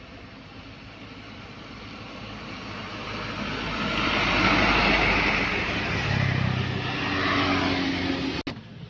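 Isuzu light-duty box truck driving past: its diesel engine and tyre noise build up over a few seconds, peak about halfway through, and fade as it moves away, with a steady engine hum at the tail. The sound cuts off suddenly near the end.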